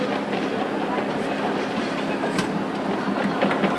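Stadium ambience: a steady murmur of distant crowd chatter from the stands over a faint constant hum, with a few scattered light clicks.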